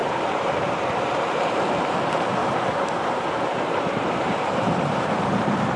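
Steady rushing rumble of a Onewheel Pint's tyre rolling over pavement, mixed with wind buffeting the action camera's microphone.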